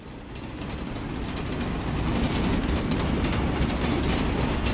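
A train rolling on rails, a steady low rumble with rattling, fading in over the first couple of seconds and then holding steady.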